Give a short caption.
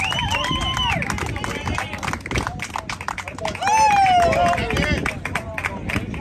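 A group of young players shouting and cheering together.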